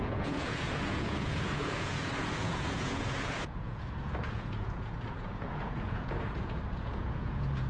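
Car wash spray wand hissing loudly, cutting off abruptly after about three and a half seconds. Then a foam brush scrubbing a tire, with faint scratchy strokes over the low hum of the wash bay.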